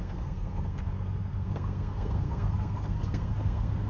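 Car driving, heard from inside the cabin: a steady low rumble of engine and tyre noise, with a few faint clicks.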